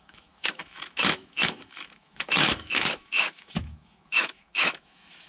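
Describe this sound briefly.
Hand tools clinking and scraping against the metal of a John Deere stationary engine during clutch removal: a string of sharp metallic clicks and clanks.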